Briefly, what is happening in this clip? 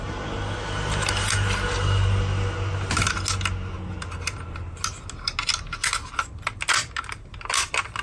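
Small clicks and light knocks of toy ambulances being handled and turned over in the hands.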